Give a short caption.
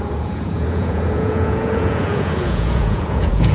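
Heavy diesel trucks running on a street. A dump truck passes close by.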